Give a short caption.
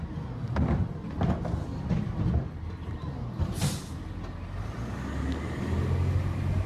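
Recycling truck's engine running.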